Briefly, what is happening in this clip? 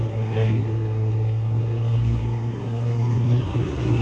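Engines of demolition-derby minivans and cars running and revving: a steady low drone with the engine pitch rising and falling.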